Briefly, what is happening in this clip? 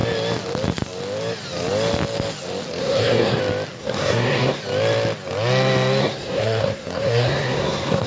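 Freshly serviced backpack brush cutter's small engine running hard, its pitch rising and falling over and over as the throttle is worked while the cutting head goes through tall weeds.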